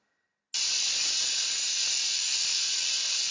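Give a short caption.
Benchtop disc sander grinding a metal bar from a paper cutter.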